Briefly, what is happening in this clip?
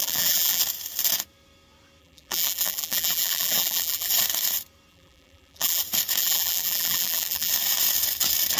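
MIG welder arc crackling as it lays four runs of weld on a car's rear floor pan.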